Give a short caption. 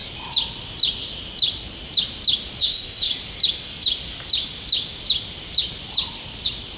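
Tropical forest chorus of insects and birds.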